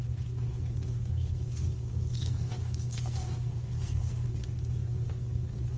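Kinetic sand squeezed and pressed together by gloved hands, giving soft scattered crunches and grainy rustles over a steady low hum.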